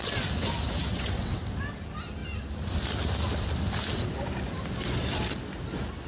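Leaves and grass brushing and rustling against the phone as it pushes through dense plants: a few sharp swishes, the loudest just after the start, others in the second half. Faint bird chirps in between.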